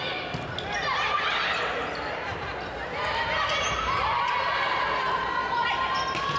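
Volleyball rally in a large gym: a sharp smack of a hand on the ball at the serve and another hit near the end, with players' shouts and calls echoing in the hall.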